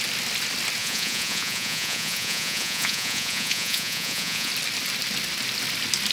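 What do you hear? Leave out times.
Steady rain falling on foliage, including the broad leaves of a loquat tree: an even hiss with scattered sharper drop hits throughout.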